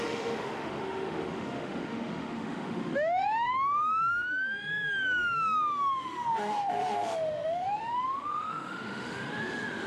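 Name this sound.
siren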